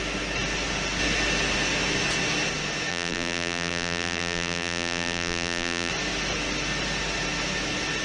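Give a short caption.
Industrial CNC door edge-forming machine running steadily: a continuous mechanical whir and hiss with a steady whine.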